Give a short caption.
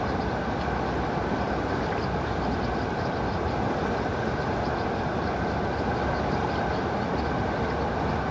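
River water rushing steadily over rocks and shallow rapids, with a few brief clicks scattered through.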